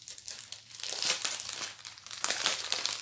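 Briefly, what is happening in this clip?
Packaging of a diamond painting kit being opened and handled by hand.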